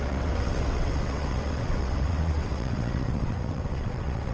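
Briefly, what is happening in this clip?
Tractor engines approach with a low rumble.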